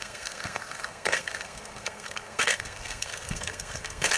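Three sharp knocks, about a second and a half apart, over faint outdoor background noise.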